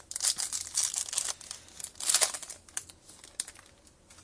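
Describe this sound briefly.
Plastic trading-card pack wrapper crinkling and being torn open in short bursts, with scattered clicks.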